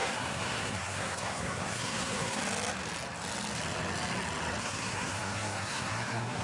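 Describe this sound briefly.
Engines of old full-size demolition-derby cars running and revving as they push and ram one another, over the steady noise of a crowd, with a few knocks of cars colliding.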